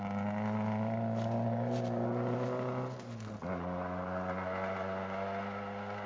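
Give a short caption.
Rally car's engine under hard acceleration on a dirt forest stage, growing louder and rising in pitch as it approaches.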